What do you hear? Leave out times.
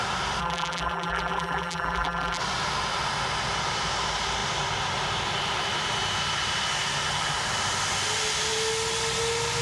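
Airbus A330-200 jet engines spooling up for takeoff.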